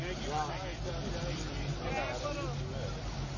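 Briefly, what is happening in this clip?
A motorboat's engine running steadily under way, a low continuous drone, with voices talking over it.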